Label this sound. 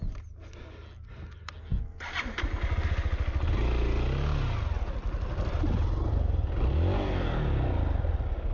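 motorcycle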